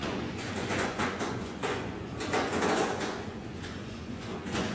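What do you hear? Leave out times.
Container freight train rolling past at close range: a steady rumble with the wagons' wheels clattering and banging in repeated irregular bursts.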